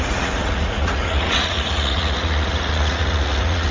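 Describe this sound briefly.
Steady low drone of a combine harvester's engine running.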